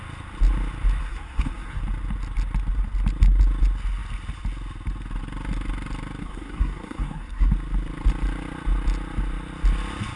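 Dirt bike engine running as it rides over a bumpy, rutted dirt track, heard from a helmet-mounted camera, with frequent knocks and rattles from the bike over the ruts.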